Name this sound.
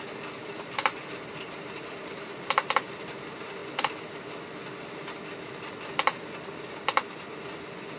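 monitor buttons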